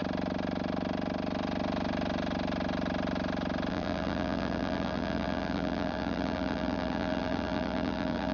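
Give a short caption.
Stuart Turner H1 stationary engine running steadily without a load, its speed wandering slightly; it needs a load to level it out.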